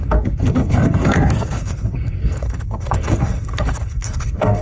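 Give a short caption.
Irregular clicks, metallic clinks and scraping of hand-tool work with a screwdriver at a car's firewall, mixed with rustling from handling.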